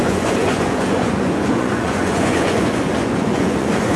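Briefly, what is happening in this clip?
R42 subway train pulling out of a station.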